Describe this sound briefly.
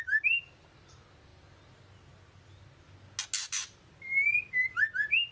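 Female white-rumped shama calling: a short phrase of clear whistled notes that rise and fall, topped by thin high chirps.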